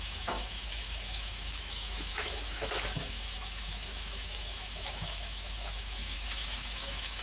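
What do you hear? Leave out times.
Metal tongs clicking now and then against a wok as pakcoy is turned in a little sauce.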